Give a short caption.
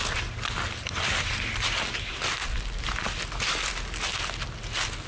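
Footsteps crunching over dry leaf litter and pine needles at a steady walking pace, one crackling step after another.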